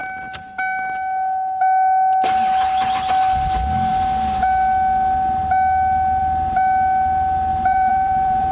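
1992 Ford Explorer's 4.0-litre V6 cranking for a couple of seconds, catching, and idling after a fuel pump replacement. A dashboard warning chime sounds about once a second throughout.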